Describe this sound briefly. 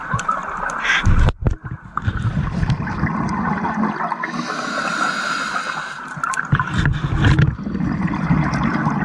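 Scuba regulator breathing underwater.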